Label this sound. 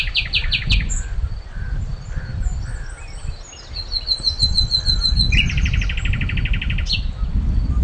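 bird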